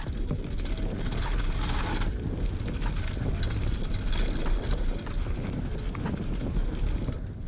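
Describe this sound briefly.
Fuji Addy 1.5 mountain bike descending a dirt singletrack at speed: wind buffeting the GoPro's microphone over tyre rumble and the rattle of the bike over the rough trail.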